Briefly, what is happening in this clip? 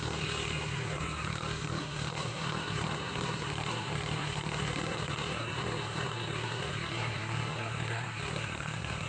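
John Deere 5050D 4WD tractor's three-cylinder diesel engine running steadily under load as it pulls a laser land leveller through dry soil.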